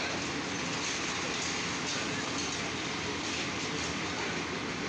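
Diesel engine and hydraulics of a long-reach demolition excavator running steadily, with faint scattered knocks and crunches of concrete and debris being broken from the building.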